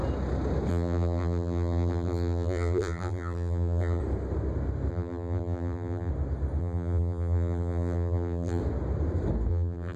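City transit bus engine running steadily, heard from inside the bus by the front doors. About two and a half seconds in, the front doors clunk shut with a loud rattle.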